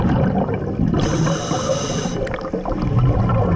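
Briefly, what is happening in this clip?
Scuba diver breathing through a regulator underwater.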